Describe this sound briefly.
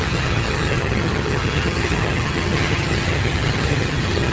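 Freight train of oil tank cars rolling steadily past: a continuous low rumble of steel wheels on the rails.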